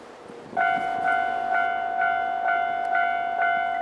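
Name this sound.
crossing alarm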